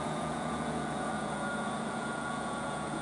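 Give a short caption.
Class 158 diesel multiple unit's underfloor diesel engines opening up as the train pulls away from the platform.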